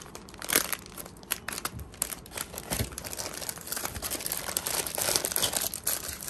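Clear plastic packaging bags crinkling and rustling as bagged squishy toys are handled and packed into a cardboard box, in many small crackles that grow busier over the last few seconds.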